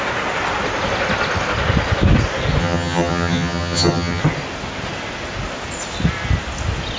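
Distant A4 Pacific steam locomotive working toward the station, heard faintly under irregular gusts of wind buffeting the microphone, which are the loudest sounds; birds chirp now and then.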